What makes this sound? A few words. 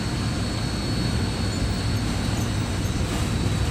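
car engine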